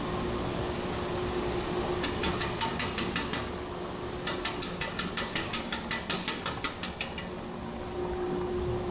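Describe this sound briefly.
Large industrial bowl mixer running with a steady hum as it churns fish paste.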